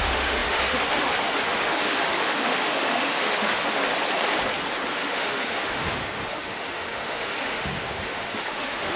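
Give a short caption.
Shallow creek rippling over rocks: a steady rush of running water.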